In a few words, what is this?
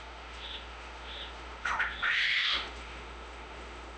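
masking tape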